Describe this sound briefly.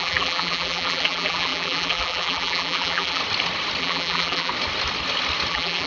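Steady, even outdoor background hiss, like running water, with no distinct events.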